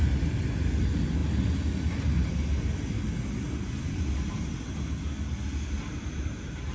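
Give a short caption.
Danish DSB class Q steam locomotive Q 350 on the move while shunting.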